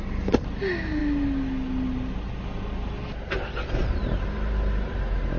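Car engine idling, heard from inside the cabin as a steady low rumble. A sharp click comes about half a second in, followed by a short falling tone.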